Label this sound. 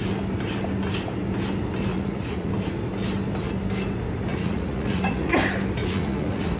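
spatula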